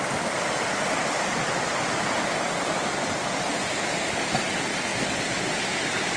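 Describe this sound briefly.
A small rocky creek flowing steadily over stones.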